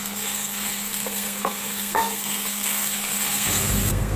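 Sliced onions frying in hot mustard oil in an aluminium pot, sizzling steadily as they are stirred with a spoon and browned lightly. A couple of light taps of the spoon on the pot come about halfway through.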